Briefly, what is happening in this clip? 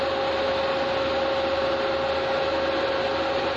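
Steady machinery hum and hiss in an electric local train's driving cab.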